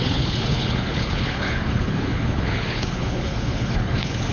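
A vehicle engine idling: a steady low hum, with a faint click or two later on.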